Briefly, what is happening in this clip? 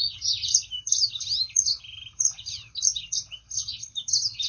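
Songbird known to Indonesian bird keepers as the sanger, singing in full voice (gacor).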